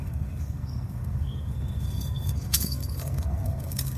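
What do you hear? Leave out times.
Small bell on a cat's collar jingling in short bursts as the cat swats at and wrestles a twig, over a steady low background rumble.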